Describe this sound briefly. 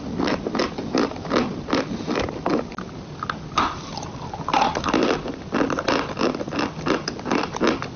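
A block of white chalk being bitten and chewed close to the microphone.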